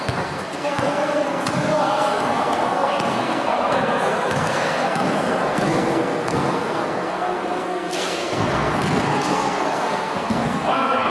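Basketball being dribbled on a gym floor, a run of bounces, with people's voices talking and calling out in the hall throughout.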